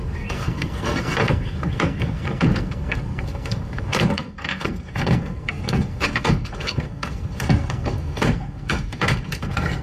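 Aluminium sliding screen door and a plastic pry tool making irregular clicks, knocks and rattles as the door's wheels are pried up and the door is worked loose in its track. The sharpest knocks come about four seconds in and near the end.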